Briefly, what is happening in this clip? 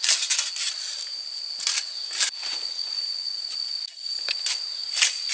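Sharp knocks at irregular intervals.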